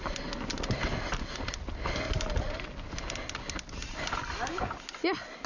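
Mountain bike riding fast down a dirt singletrack: a low rumble of tyres on dirt and wind, with a steady run of clicks and rattles as the bike goes over roots and bumps.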